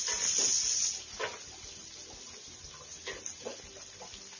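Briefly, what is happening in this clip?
Chopped onions sizzling in hot oil with whole spices in a metal pan, freshly added and being stirred with a spatula that clicks and scrapes against the pan.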